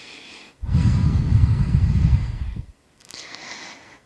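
A woman breathing audibly while holding a yoga plank: a soft breath in, then a long, low exhale of about two seconds, and quieter breaths near the end.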